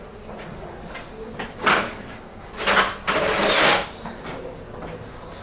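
Kitchen utensils being handled off-camera while a spatula is fetched: a short scraping noise about one and a half seconds in, then a longer one from about three to just past three and a half seconds in.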